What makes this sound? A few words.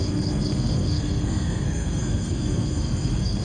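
insects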